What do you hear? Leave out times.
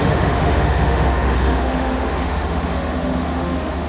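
A string of BNSF diesel locomotives, an SD70ACe among them, passing close by with a steady deep engine rumble and rolling wheel and rail noise.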